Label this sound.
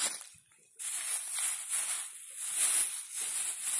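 plastic bag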